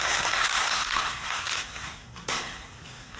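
Crinkling and rustling of a folded paper slip being unfolded and handled close to the microphone, a dense crackle that dies down about two and a half seconds in, leaving softer rustles.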